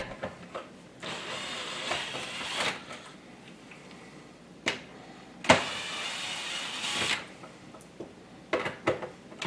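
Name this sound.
cordless drill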